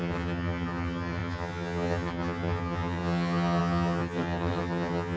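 Triumph Tiger 1200 Rally's 1160 cc triple engine pulling the bike along a dirt track, revs climbing in the middle and easing off again, over a steady rush of riding noise.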